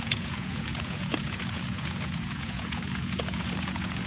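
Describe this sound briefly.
Light rain falling steadily on leaves and a wet concrete ledge: a dense patter of drops.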